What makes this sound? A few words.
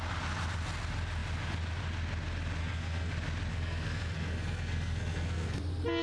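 train horn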